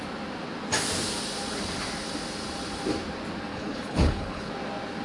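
Nagoya Municipal Subway 2000-series train at the platform just before departure, over the car's steady hum: a sudden sharp hiss about a second in, then a short heavy thump about four seconds in, the sounds of the doors closing as the train gets ready to move off.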